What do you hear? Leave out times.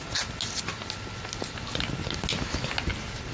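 Kitten licking paste from a squeezable cat-treat tube: faint, irregular wet licking clicks and smacks.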